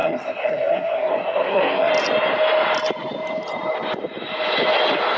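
Airbus A320neo airliner passing low on final approach with its landing gear down, its jet engines giving a steady whine over a rushing noise. The whine fades near the end.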